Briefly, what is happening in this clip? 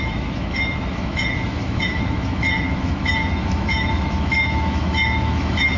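Norfolk Southern diesel-electric locomotives passing slowly with a deep engine rumble.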